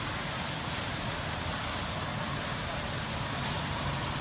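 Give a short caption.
Steady outdoor rumble like distant road traffic.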